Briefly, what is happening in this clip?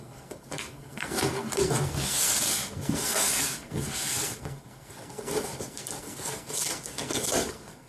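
Cardboard shipping box handled and opened by hand: irregular knocks, taps and scrapes of the flaps and sides.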